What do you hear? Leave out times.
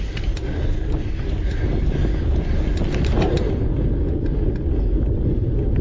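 Wind buffeting a bike-mounted microphone and knobby cyclocross tyres rumbling over a dirt track at race speed, with scattered clicks and rattles from the bike.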